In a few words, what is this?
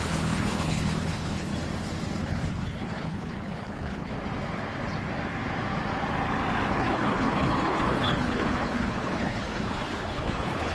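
engine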